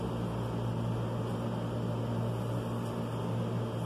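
Steady low mechanical hum, like an air conditioner or fan running, with a few faint pencil strokes scratching on paper.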